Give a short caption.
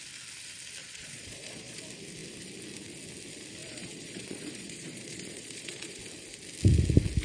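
A pan cooking on a portable gas camping stove: a steady sizzling hiss.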